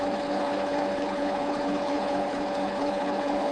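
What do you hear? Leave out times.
8mm cine projector running: a steady, fast mechanical whirr with a constant hum-like tone, unchanged throughout.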